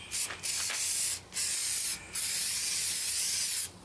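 Aerosol can of Duplicolor Bed Armor textured bedliner spray hissing as it coats a board. It sprays in several short bursts, then one long spray of about a second and a half.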